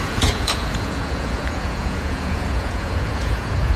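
Low, steady outdoor street rumble of road traffic, with two sharp clicks about a quarter of a second apart shortly after the start.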